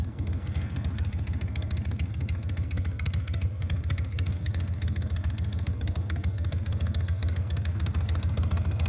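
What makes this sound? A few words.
motorcycle engine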